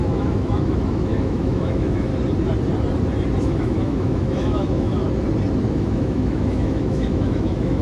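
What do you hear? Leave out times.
Airbus A320neo cabin noise on final approach: a steady, loud rush of engine and airflow with a constant mid-pitched tone running through it.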